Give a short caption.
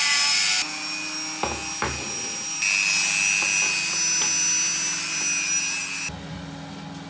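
High-speed handheld rotary tool with a small abrasive drum bit grinding rust off the cast-metal parts of an old hacksaw frame: a steady high-pitched whine.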